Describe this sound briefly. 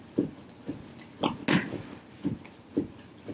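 Chest compressions on a CPR training manikin.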